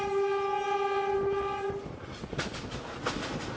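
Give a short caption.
GE U15C diesel-electric locomotive's horn sounding on one steady note, heard from the cab.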